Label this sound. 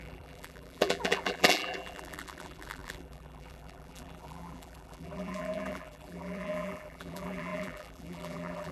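livestock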